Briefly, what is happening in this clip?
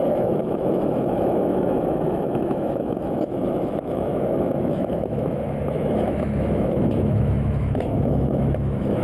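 Skateboard wheels rolling over smooth concrete: a steady rumble that swells and eases with speed, broken by a few sharp clicks.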